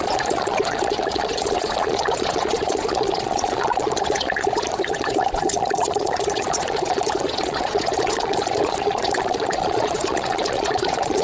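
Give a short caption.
Steady bubbling and splashing of aquarium water churned by an Aquael internal filter's outflow and air bubbles.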